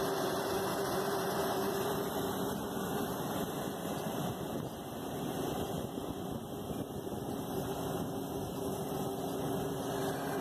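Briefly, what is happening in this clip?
Challenger MT875E tracked tractor's diesel engine running steadily under load while pulling a tillage implement through the soil.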